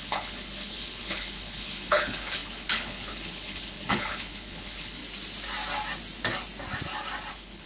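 Raw shrimp sizzling in hot oil with garlic in a frying pan, a steady hiss, while a utensil stirs them and knocks against the pan several times, sharpest about two seconds in and again around four seconds.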